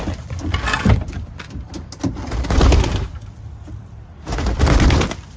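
Backyard hens making low clucking calls, with three loud rustling, bumping bursts as a wooden coop door is opened.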